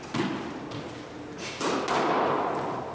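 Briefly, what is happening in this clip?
Squash ball smacking off rackets and the court walls in fast rallies, each hit echoing around the enclosed court, with short high squeaks from shoes on the hardwood floor.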